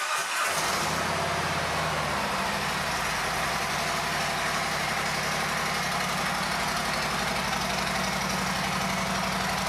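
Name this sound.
motorcycle engine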